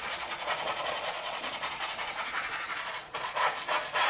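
Flat bristle brush scrubbing back and forth on sanded pastel card (Pastelmat), blending and smoothing grey pastel: a dry scratchy rubbing in rapid short strokes, turning into slower, louder strokes, about three a second, near the end.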